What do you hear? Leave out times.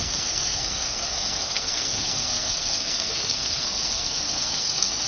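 Large sculpture fountain's water jets spouting and splashing into the basin close by: a steady, unbroken rush of falling water.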